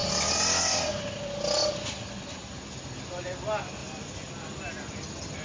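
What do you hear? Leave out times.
Steady low hum of vehicle engines running in slow, queued traffic.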